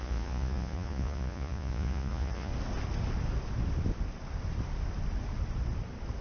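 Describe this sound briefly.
Wind buffeting the microphone over surf washing against rocks.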